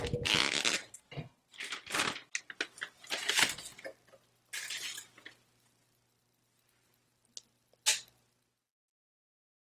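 Rustling and knocking as a tumbler sublimation heat press is opened and the paper-wrapped tumbler is lifted out, followed by two short clicks about seven and a half seconds in. The sound cuts off about a second before the end.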